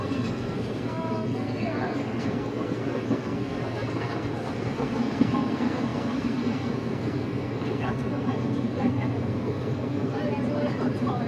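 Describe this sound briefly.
Berner Oberland-Bahn narrow-gauge passenger train running steadily, heard from inside the carriage: a continuous rumble of the running gear, with a few sharp clicks spread through it.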